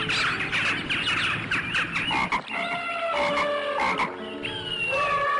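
A chorus of many overlapping animal calls: a dense chatter of short calls that gives way, about halfway through, to longer calls each held on one pitch.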